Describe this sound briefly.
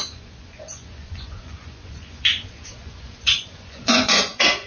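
Metal chopsticks and spoons clinking against ceramic bowls and a metal tray during a meal: scattered single clinks.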